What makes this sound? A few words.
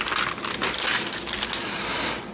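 clicks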